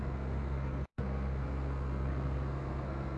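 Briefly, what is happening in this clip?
Luscombe 8A's four-cylinder piston engine and propeller running steadily at takeoff power during the takeoff roll, heard from inside the cabin as a constant low drone.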